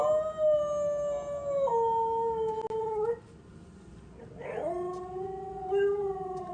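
Siberian husky howling: two long howls with a short pause between them. The first holds its pitch, then steps down partway through; the second is lower.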